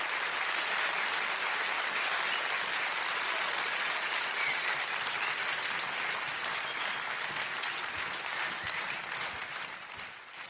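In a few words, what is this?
applause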